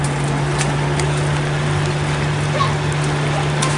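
A small engine-driven water pump running with a steady hum, while floodwater is swept and splashed along the ground with brooms.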